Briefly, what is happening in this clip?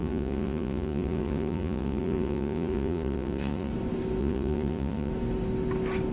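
Steady cabin noise of a jet airliner taxiing: a low engine rumble under two steady hum tones, the higher one swelling and fading at an even pace.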